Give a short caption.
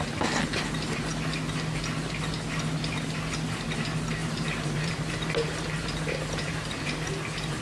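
Warmink vintage Dutch mantel clock ticking steadily as its pendulum swings, over a low steady hum. A few sharp clicks stand out.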